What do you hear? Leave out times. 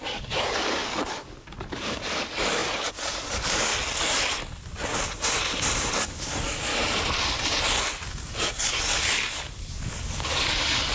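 Wind rushing over an action camera's microphone at speed, mixed with a snowboard's edges scraping and carving over groomed snow.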